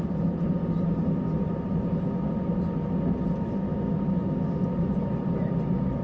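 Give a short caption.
Inside an Airbus A319 cabin while taxiing: its twin jet engines at idle give a steady low hum with a thin steady high tone over it.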